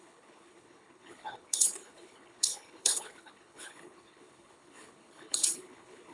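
About five short, sharp computer mouse clicks spaced irregularly, with near silence between them.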